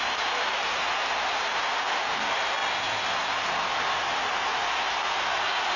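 Large audience applauding, a dense, steady wash of clapping.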